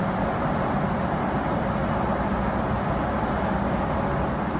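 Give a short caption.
Steady cabin noise of a Boeing 777-300ER in cruise: the rush of air along the fuselage over the hum of its GE90 engines, with a low steady drone.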